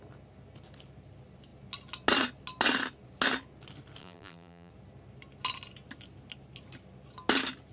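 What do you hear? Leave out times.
Coins thrown one at a time into a piggy bank, each landing with a sharp metallic clink.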